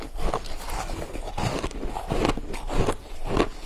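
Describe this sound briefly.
Close-miked biting and chewing of packed, coloured shaved ice: a quick, continuous run of sharp crunches as the frozen chunks are bitten off and chewed.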